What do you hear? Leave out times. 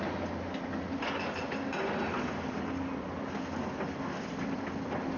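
Diesel engines of Caterpillar tracked hydraulic excavators running steadily at a low drone, with the scraping, crunching and clattering of concrete demolition rubble being worked by the buckets.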